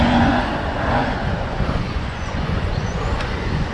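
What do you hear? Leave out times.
Road traffic on the avenue beside the bike path, with motor vehicles passing close by.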